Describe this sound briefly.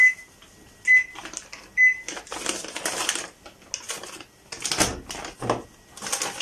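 Paper butter wrappers rustling and crinkling in repeated bursts as blocks of butter are unwrapped by hand.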